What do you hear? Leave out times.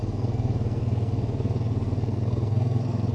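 Single-cylinder ATV engine running steadily at low speed as the quad creeps along a rough trail.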